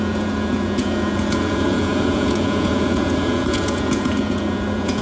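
Popcorn popping: irregular sharp pops, several close together in the second half, over a steady electric appliance hum.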